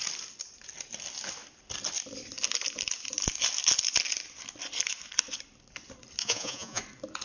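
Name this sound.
plastic wrapper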